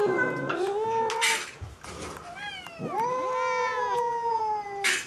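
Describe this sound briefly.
Domestic cat giving several long, drawn-out meows that slide down in pitch at their ends, begging for food at feeding time.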